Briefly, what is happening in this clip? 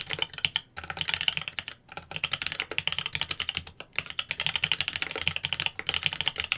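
Fast, steady typing on a Mont Cervin custom mechanical keyboard fitted with Cherry Wyse Black linear switches on a carbon fiber plate.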